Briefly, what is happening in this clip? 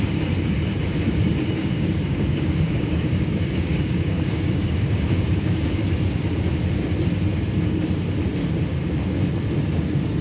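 Long freight train rolling by, a steady heavy rumble of wheels on the rails, with a locomotive horn sounding over it.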